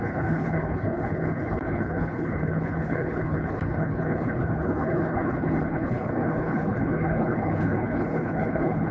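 A low, steady droning hum, with one strong unchanging low tone under a dense rushing noise. It is one of the unexplained 'strange sky sounds' heard over cities, described as the whole sky wailing.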